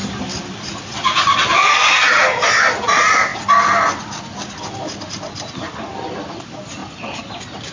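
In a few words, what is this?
chicken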